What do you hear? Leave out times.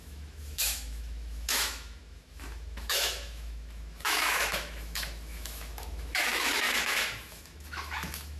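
Packing tape being pulled off the roll and wrapped around a plastic-wrapped parcel, in several separate noisy bursts.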